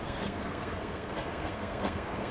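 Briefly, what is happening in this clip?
Pen scratching on paper in many quick, irregular strokes, drawing straight lines along a plastic ruler.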